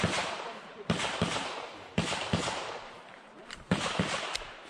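Handgun gunfire on a shooting range: about five rapid strings of two or three shots, the strings roughly a second apart, each shot followed by a decaying echo.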